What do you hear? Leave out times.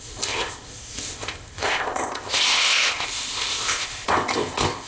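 Plastic Lego bricks being handled and pressed onto a model.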